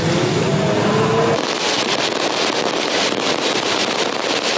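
Fireworks crackling and popping in dense rapid clicks, starting abruptly about one and a half seconds in. Before that there is a low rumble with a rising tone.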